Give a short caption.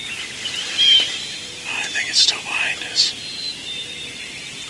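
Small songbirds calling in short chirps over a faint outdoor background, with a few sharper chirps.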